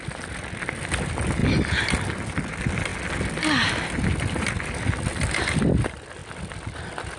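Bicycle being ridden over grass and a gravel track: a steady rumble of tyres with rattling and clicking from the bike, broken by three brief louder sounds about two seconds apart.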